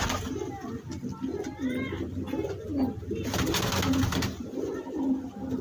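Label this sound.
pigeon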